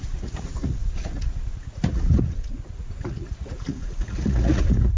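Wind buffeting the microphone and water lapping at the hull of a small boat drifting with its engine off, the rumble swelling in gusts about two seconds in and again near the end. A few short knocks and clunks come from gear being handled on deck.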